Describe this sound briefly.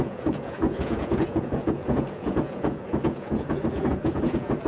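Electric rack-railway train running along the track: a steady hum with rapid, irregular clicks and knocks from the running gear.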